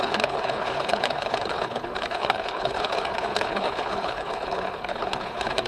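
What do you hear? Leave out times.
Heavy downpour drumming on a car's roof and windshield, heard from inside the cabin: a dense, steady patter thick with sharp hits.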